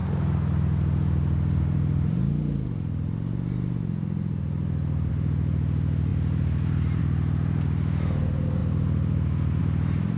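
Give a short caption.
Car engines pulling away one after another, each revving up briefly, with about six short revs.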